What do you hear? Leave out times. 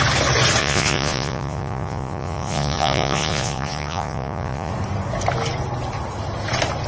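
Large tractor sponges squeezed and wrung in a sink of soapy water, with water streaming out of them and splashing back into the basin.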